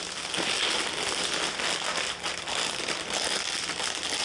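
Clear plastic poly bag crinkling and rustling steadily as hands pull and work at it to get a tightly packed pair of jeans out.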